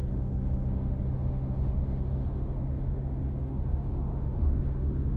Campello, Alicante, Spain - (24 BI) Inside of a car on a highway
Recording of a car atmosphere with windows closed on a highway.
Recorded with Soundman OKM on Zoom H2n.
Comunitat Valenciana, España, 8 November 2016